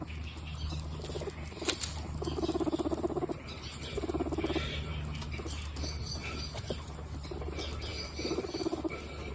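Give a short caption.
A herd of guinea pigs munching carrot slices: a busy crunching and nibbling that comes in many short spells.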